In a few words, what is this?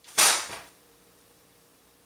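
body movement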